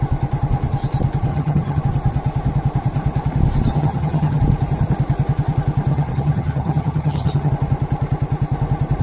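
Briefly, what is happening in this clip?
Motorcycle engine running at a steady cruise, heard from the rider's seat. The level dips a little past the two-thirds mark.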